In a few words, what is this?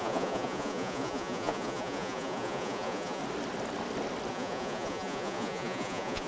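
stream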